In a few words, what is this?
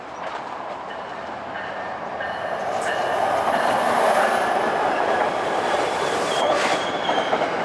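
train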